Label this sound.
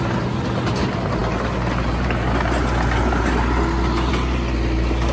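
bulldozer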